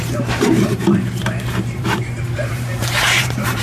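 Phone scraping and rubbing against the sheet-metal edges of a dryer's opened fan housing as it is pushed inside. A steady low machine hum runs underneath, with a brief louder scrape about three seconds in.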